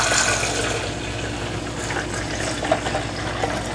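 Vinegar pouring in a steady stream from a glass coffee carafe into a drip coffee maker's water reservoir, slightly louder in the first second.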